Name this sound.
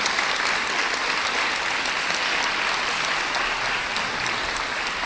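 audience applause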